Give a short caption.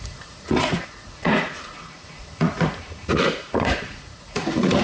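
Handling of a watch presentation box and its packaging: a string of sharp taps and knocks, about eight, as the box is set down, gripped and turned in the hands.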